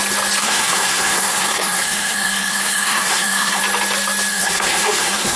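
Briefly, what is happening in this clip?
Cloth rubbing and wiping over a plastic projector cabinet.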